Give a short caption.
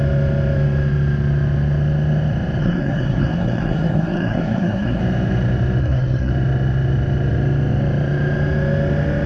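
Motorcycle engine running steadily while riding, heard from on board the bike.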